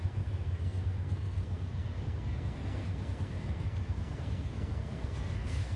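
Freight train of enclosed autorack cars rolling past below, a steady low rumble of steel wheels on rail.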